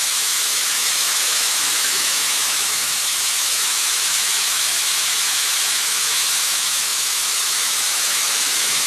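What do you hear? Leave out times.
Overhead shower spray hissing steadily as water rains down onto a horse standing in a water-filled bathing tank.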